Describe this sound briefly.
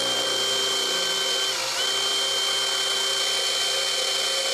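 Cordless drill boring pilot holes with a small 11/64-inch twist bit.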